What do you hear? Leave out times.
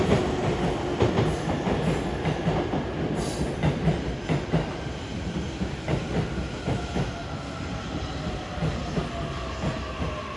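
A freight train passes: a JR Freight EF210 electric locomotive hauling unpowered Izukyu 2100 series passenger cars and a Mani 50 car.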